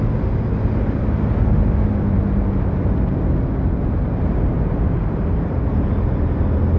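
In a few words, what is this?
motorcycle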